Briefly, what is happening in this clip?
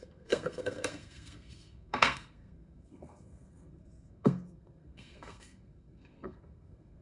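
Light knocks, clicks and rustling of food being packed into round paper bento bowls on a wooden table: bowls set down and rice and side dishes placed with chopsticks.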